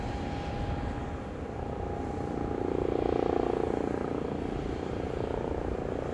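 Eurocopter EC135T2+ twin-turbine helicopter approaching to land. Its rotor sound swells to a peak about halfway through, then eases off slightly, over a steady background hum and a constant thin tone.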